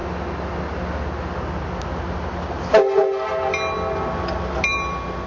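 Steady low rumble of a standing commuter train, then about two and a half seconds in its air horn blasts at very close range, a loud chord of several notes held to the end.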